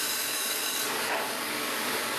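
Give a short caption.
Aquamaster RI-5400 rotary indexing parts washer running: a steady hiss of its wash spray and air jets on aluminum brake master cylinders.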